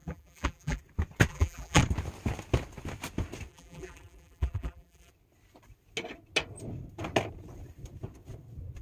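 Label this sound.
handling noise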